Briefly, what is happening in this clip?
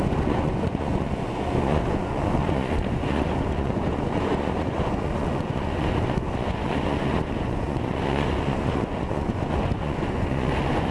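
Yamaha BW's scooter riding along, its small engine running steadily under heavy wind noise on the camera microphone.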